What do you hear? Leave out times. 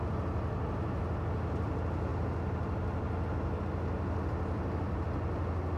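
Steady low drone of a truck's engine and tyres on the road, heard from inside the cab while cruising at highway speed.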